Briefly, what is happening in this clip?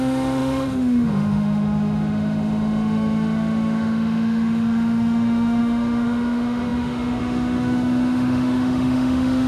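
1999 Honda Civic Si's B16A2 1.6-litre DOHC VTEC four-cylinder, with a Spec D cat-back exhaust and AEM cold air intake, heard from inside the cabin as the car accelerates hard.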